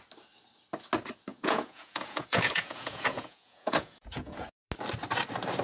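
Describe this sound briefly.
Hard plastic cargo-area trim panel of a Jeep Cherokee being worked loose by hand from its snap-in clips: a run of sharp, irregular clicks and knocks with scraping of plastic between them.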